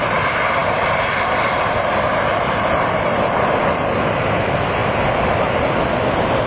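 Airbus A380 jet airliner on landing approach, its four turbofan engines running in a loud, steady jet roar as it flies in low.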